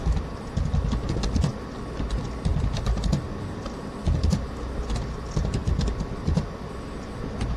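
Computer keyboard being typed on, irregular keystrokes with low thumps coming through the desk, over a steady background hum.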